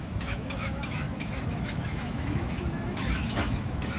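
Metal spatula scraping and turning fried rice in a large metal wok, in irregular strokes a few times a second, with the rice sizzling over a steady low rumble.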